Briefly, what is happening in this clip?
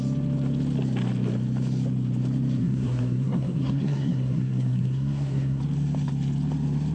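Toyota Tacoma pickup's engine running at low speed as the truck crawls over a rocky trail, its pitch rising and falling with the throttle.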